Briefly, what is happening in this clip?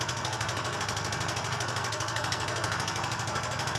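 A motorboat's engine running steadily with an even low drone, heard from on board the moving boat.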